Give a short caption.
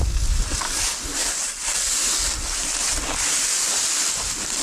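Dry mown hay rustling and swishing in several long strokes as it is dragged and gathered with a long-handled wooden hay tool, with a few light knocks.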